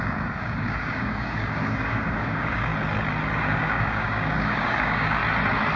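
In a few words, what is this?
airship engine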